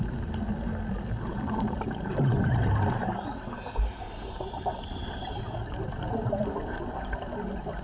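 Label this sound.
diver bubbles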